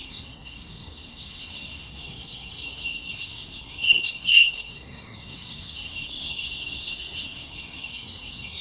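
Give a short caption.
Many songbirds singing together in a dense, continuous chorus of rapid chirps and trills.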